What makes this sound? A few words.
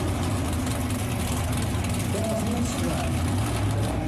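drag car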